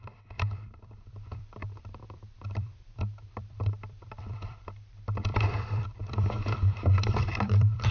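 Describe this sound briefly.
Scraping and rustling handling noise on the camera as it is carried through snowy woods.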